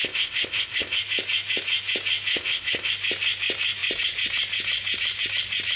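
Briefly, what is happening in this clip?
FlippetyFish motorised flopping-fish cat toy running: its motor whirs and the tail flaps in a fast, steady rhythm.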